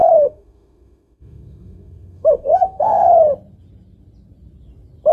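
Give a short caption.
Spotted dove cooing.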